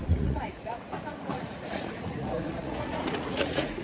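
Indistinct voices of passers-by talking, with a low thump about a third of a second in and a sharp click near the end.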